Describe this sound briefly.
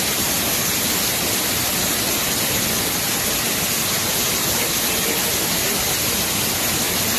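Steady rushing of an artificial rock waterfall pouring into a pool.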